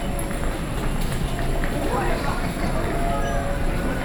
Taipei Station, Taiwan - soundwalk
From the station lobby, Then went to the station platform floor entrance, And from the crowd of passengers, Station broadcast messages, Binaural recordings, Sony PCM D50 + Soundman OKM II